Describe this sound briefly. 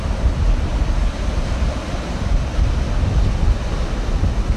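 Ocean surf breaking and washing up the beach in a steady rush, with wind buffeting the microphone in low rumbles.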